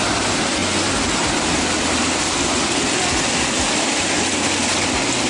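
Steady rushing of a mountain stream running through a rocky gorge.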